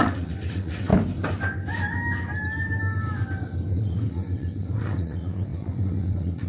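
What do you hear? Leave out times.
A steel hoe chops and scrapes through a wet sand-and-cement mix on a concrete floor.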